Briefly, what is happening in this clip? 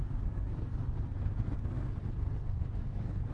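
Steady drone of a car cruising at highway speed, heard from inside the cabin: a low engine and road hum under the rush of tyre and wind noise.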